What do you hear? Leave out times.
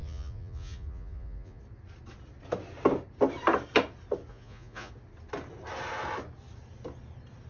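Kobalt sliding miter saw finishing a cut through a wooden board.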